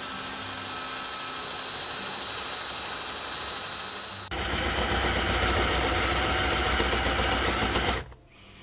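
Handheld electric drill boring holes into the aluminum port floor of a big-block Chevy cylinder head, running steadily under load. It dips briefly about four seconds in, comes back with a heavier low end, and stops near the end.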